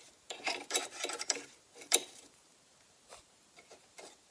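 Stiff nylon cleaning brush scrubbing lint out of the metal bobbin race and feed-dog area of a Janome XL601 sewing machine. Several short scratchy strokes over the first two seconds, a sharp tap a little after two seconds, then only faint scratches.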